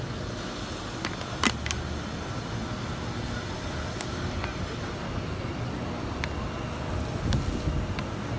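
Steady city traffic ambience: a low rumble with faint steady whines, and one sharp clack about one and a half seconds in, with a few fainter ticks later.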